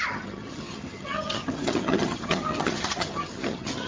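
Children's voices in the background, short calls and chatter at play, with a few sharp knocks.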